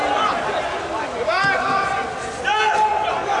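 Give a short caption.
Soccer players shouting short, held calls to one another during play, several times over, with the thud of the ball being kicked now and then.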